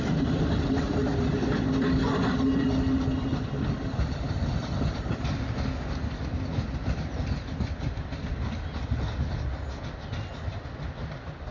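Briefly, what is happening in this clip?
Ol49 steam locomotive hauling a passenger train away, its coaches rolling past over the rail joints.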